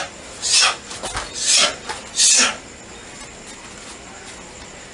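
Four short rasping hisses less than a second apart, then quiet, from a person drilling muay thai elbow and knee strikes.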